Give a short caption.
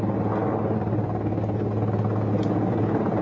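Helicopter hovering low, its rotor and turbine engine running steadily.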